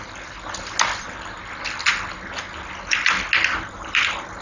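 Computer keyboard keys typed slowly and unevenly: about nine separate sharp clicks, two in the first half and most of them bunched in the second half, over a faint hiss.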